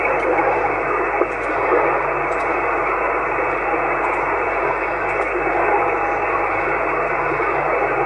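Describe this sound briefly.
Steady static hiss from a Yaesu FT-450 transceiver's speaker while it receives on the 11-metre CB band in upper sideband, with no station coming through.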